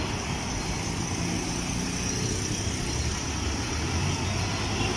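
Steady road-traffic noise from motorcycles and cars passing: a continuous hum with no distinct events.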